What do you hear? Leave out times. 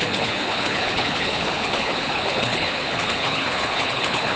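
Model freight train cars rolling past on the layout track: a steady rolling rush, dense with rapid fine clicks from the wheels on the rails.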